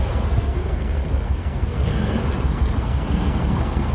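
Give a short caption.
Engines of police armoured trucks and SUVs running as a convoy moves slowly past, a steady low rumble.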